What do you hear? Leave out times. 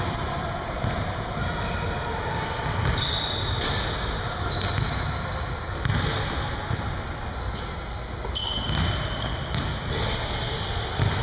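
Basketballs bouncing on a hardwood gym floor, many scattered thuds in a large hall, with voices in the background.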